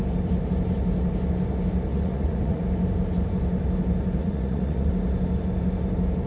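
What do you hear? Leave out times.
Diesel locomotive idling: a steady low engine rumble with an even hum.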